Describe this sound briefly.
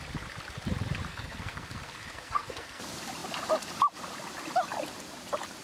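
Shallow rocky stream running, with splashing and sloshing as a person wades and gropes with their hands in the water.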